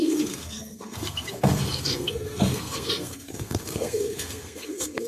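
Aviary birds calling: low cooing mixed with higher chirps and calls, as from the zebra finches kept there. A few sharp taps stand out, the sharpest about three and a half seconds in.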